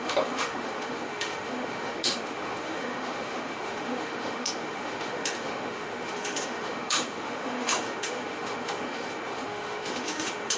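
Plastic Duplo bricks clicking and knocking as they are handled and pressed onto a stacked tower: about eight sharp clicks spaced irregularly, a second or more apart.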